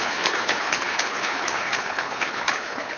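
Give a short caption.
Audience applauding, with many individual claps.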